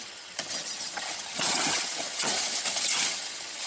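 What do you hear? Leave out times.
Leaves, ferns and stems rustling in irregular bursts as a person pushes through dense undergrowth and pulls at plants, with a few sharp snaps.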